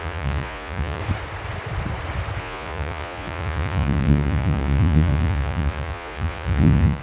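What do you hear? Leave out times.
Steady rush of a shallow river flowing over gravel.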